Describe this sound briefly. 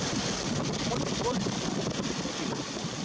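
Steady rushing noise of a vehicle driving on a wet road: tyre hiss and wind on the microphone, with faint voices in the background.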